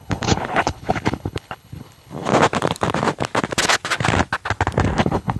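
Irregular scratching and crackling clicks in two spells, the longer and louder one starting about two seconds in.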